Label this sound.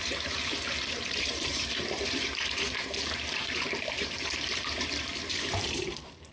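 water tap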